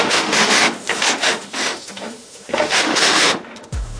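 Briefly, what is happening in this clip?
Cordless impact driver run in repeated short bursts, hammering as it backs out the bolts holding a truck's grille.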